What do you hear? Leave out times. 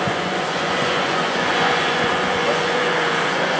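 Volvo EC700B LC crawler excavator's diesel engine running steadily under load through a dig-and-lift cycle in broken limestone. A few sharp knocks of bucket and rock come through.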